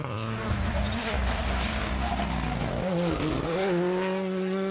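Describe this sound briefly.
Rally cars driven flat out on a tarmac special stage, one after another: engines revving hard, pitch climbing through each gear and dropping sharply at every upshift.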